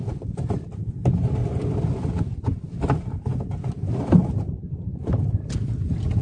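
A small fishing boat's diesel engine running steadily at a low idle, with a handful of short knocks and clunks as a rope is hauled in by hand over the gunwale.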